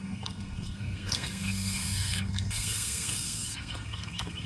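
Baitcasting fishing reel being worked by hand, its gears giving a steady mechanical whirr with a few sharp clicks. A brief hissing rush comes about two seconds in.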